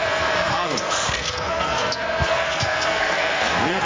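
Basketball game in a packed arena fieldhouse: steady crowd noise, with a basketball thudding on the hardwood court a few times.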